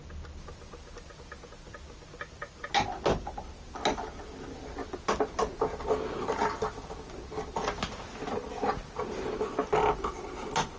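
A wooden-jawed bar clamp being handled and worked loose on a violin's body: faint ticking at first, then a series of sharp clicks and knocks from the clamp's jaw and bar, with some rubbing in between and a quick run of clicks near the end.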